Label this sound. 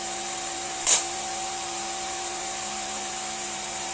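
electrical hum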